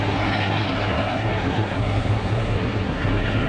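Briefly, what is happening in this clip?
Airliner flying low on its landing approach: a steady rumble of engine noise.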